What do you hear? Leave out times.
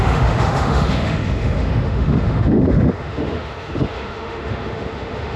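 Union Pacific autorack freight cars rolling past, a steady rumble and clatter of steel wheels on rail.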